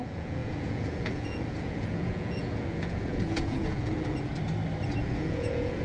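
Case Maxxum 125 tractor's diesel engine running steadily under load, heard from inside the cab, with a few light clicks and a brief higher note about three and a half seconds in.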